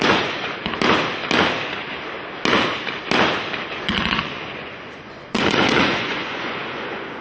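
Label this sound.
firework cake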